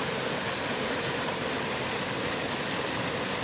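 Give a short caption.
Steady, loud rush of running water, like a stream or waterfall, unbroken throughout.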